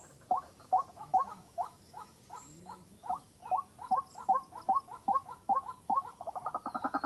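White-breasted waterhen calling: a steady series of short rising notes, about two or three a second, which breaks into a fast stutter near the end.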